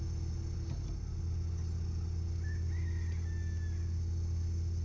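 Steady low mechanical hum of running farm machinery, with a short, high, wavering call, like a bird's, about three seconds in.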